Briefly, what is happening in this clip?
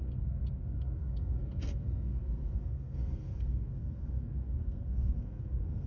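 Inside a car driving along: steady low engine and road rumble.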